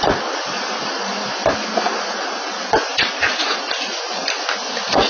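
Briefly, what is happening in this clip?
About half a dozen sharp, irregular taps and knocks over the steady hiss of a security camera's microphone.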